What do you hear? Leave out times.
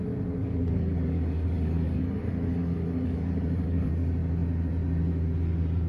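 Heavy diesel engine running steadily while a Hitachi EX200LC hydraulic excavator loads sand into an Isuzu Elf dump truck.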